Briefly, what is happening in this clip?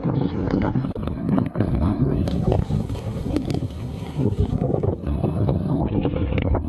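Mountain bike riding down a forest trail: wind buffeting the camera microphone over steady tyre and trail noise, with many small knocks and rattles from the rough ground.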